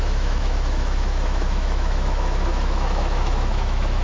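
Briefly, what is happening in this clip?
Concrete mixer truck's engine running with a steady low drone while wet concrete slides down the chute and spatters into the wall forms.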